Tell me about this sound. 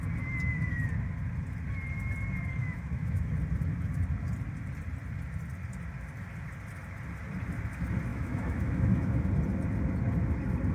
Soundscapes > Nature
An Intensifying Storm with Thunder, Rain and Birds (Somerset, England)
An intensifying storm recorded in Somerset, England on the morning of September 7th, 2025 using a Google Pixel 9a phone. I want to share them with you here.
birds, field-recording, lightning, nature, rain, storm, thunder, thunderstorm, weather